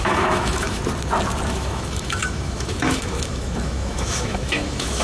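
Crisp fried onions sprinkled over layered biryani rice in a large aluminium pot: a light, irregular patter with a few sharper clicks.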